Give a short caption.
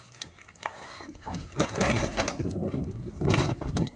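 Mountain bike rattling and clattering as it is ridden over rough ground and steps, in loud uneven swells of noise with many sharp knocks.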